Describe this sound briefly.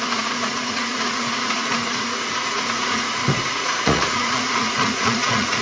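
SilverCrest SSMKH 600 A1 600 W countertop blender: a few sharp clicks and knocks as the lid is fitted onto the jug.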